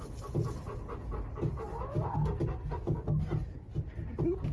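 A dog panting in short, irregular breaths, over a low rumble of wind on the microphone.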